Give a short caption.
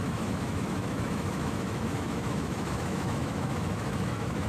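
Shay No. 11, a geared steam locomotive, running under steam with its exhaust and running gear making a loud, steady noise close up.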